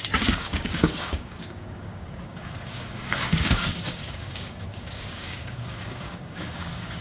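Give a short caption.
Husky moving about the yard.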